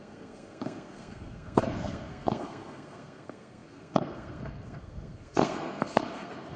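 Padel rally: the ball is struck by solid padel paddles and bounces off the court and glass walls, about six sharp knocks at an uneven pace, some ringing briefly in the arena.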